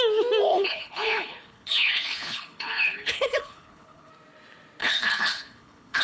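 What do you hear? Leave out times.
High-pitched giggling and laughter in bursts.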